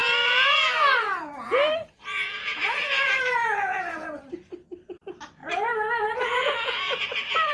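Long, drawn-out cat-like yowls. The first rises and then slides down in pitch, the second slides downward, and a run of short chirps comes before a third long yowl begins about five and a half seconds in.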